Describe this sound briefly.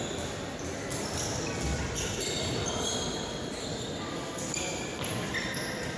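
Indoor soccer game on a hardwood gym floor.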